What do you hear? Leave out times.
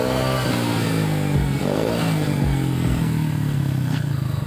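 Honda PCX 150 scooter's stock single-cylinder engine breathing through a Vario CMS muffler on a custom header pipe: idling.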